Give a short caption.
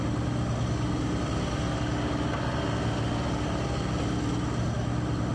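Bobcat E35i mini excavator's diesel engine running steadily while the hydraulics work the boom, arm and bucket, with a whine that shifts in pitch as the controls are moved. Several sharp knocks come through in the first two-thirds.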